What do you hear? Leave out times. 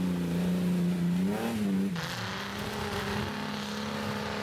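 Off-road 4WD engines revving hard, the pitch climbing and dropping again and again as the vehicles are driven through deep mud.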